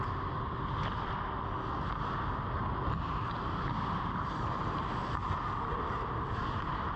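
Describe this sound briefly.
Indoor ice rink ambience during a hockey scrimmage, heard from inside the goal: a steady hum and hiss with several short, sharp knocks from play on the ice.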